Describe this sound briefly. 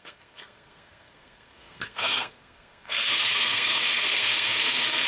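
Electric drill running: several short trigger blips.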